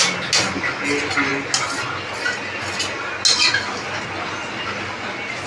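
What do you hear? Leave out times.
Steel spoon scraping and clinking against a steel mixer-grinder jar and a steel bowl in many irregular taps and clicks, as wet ground masala paste is scraped out of the jar into the bowl.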